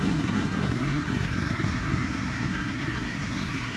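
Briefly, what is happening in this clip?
Honda Hornet 250's inline four-cylinder engine idling steadily.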